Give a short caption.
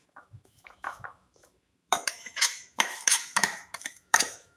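A metal spoon scraping and clinking inside a steel mixer-grinder jar as ground chutney is scooped out, in irregular runs of short clinks and scrapes with brief pauses.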